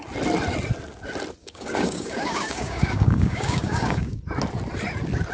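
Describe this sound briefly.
Small electric RC crawler's motor and gears whining, the pitch wavering up and down with the throttle, mixed with tyres scrabbling over rock, in short clips with abrupt cuts between them.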